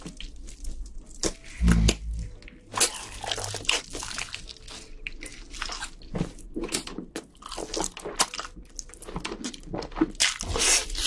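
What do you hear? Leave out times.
Close-miked crunching and chewing of sauce-coated fried chicken: irregular crisp bites and chews, one after another.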